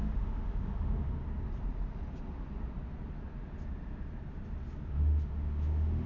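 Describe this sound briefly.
Car driving slowly through city traffic, heard from inside the cabin: a steady low engine and road rumble.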